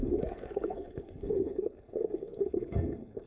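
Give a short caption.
Muffled rushing and gurgling water heard from an action camera held underwater while a freediver swims after a fish.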